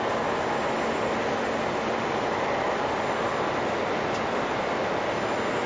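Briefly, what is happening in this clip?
Steady rush of airflow and engine noise on the flight deck of a Boeing 747-400ERF climbing after take-off. It stays even throughout.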